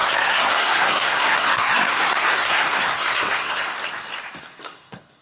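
Audience applauding at the close of a talk, a dense steady clapping that dies away near the end to a few scattered claps.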